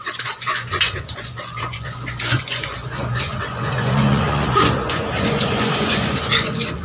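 Dog whining, a low, drawn-out sound that grows louder about halfway through, with scattered light clicks of claws on the tiled floor.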